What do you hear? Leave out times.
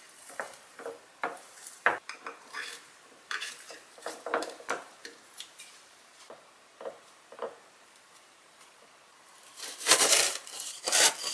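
Kitchen knife cutting through a slab of hardened oranda (syrup-bound puffed-grain candy) topped with dried gamtae seaweed.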